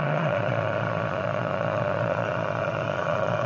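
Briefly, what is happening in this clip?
Milling machine running steadily while milling a flat on a turned part, with an even machine tone.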